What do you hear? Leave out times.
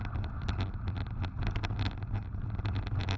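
Mountain bike ridden fast down a rough dirt track, heard from a camera on the bike or rider: a loud, steady rumble of wind and tyre noise with constant rattling clicks and knocks from the bumps.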